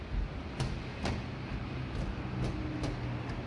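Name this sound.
footsteps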